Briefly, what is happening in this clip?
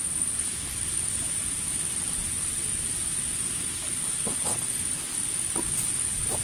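Insects chirring: one steady, high-pitched drone.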